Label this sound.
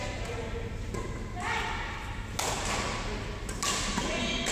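badminton racket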